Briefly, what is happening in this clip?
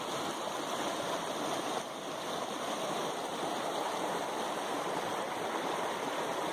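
Shallow rocky stream running steadily, its water rushing and splashing over stones in small rapids.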